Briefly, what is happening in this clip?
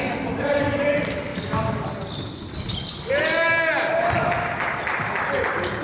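Basketball game sounds in a large gym: a basketball bouncing on the hardwood court, with short sharp impacts throughout and players' voices calling out a couple of times.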